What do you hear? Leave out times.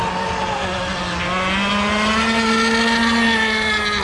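Radio-controlled racing boats' small engines buzzing at high revs out on the water.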